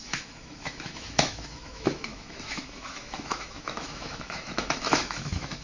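A cardboard camera retail box being opened by hand: a seal strip peeled off and the outer sleeve slid off, with scattered light clicks, taps and rustles of card and plastic.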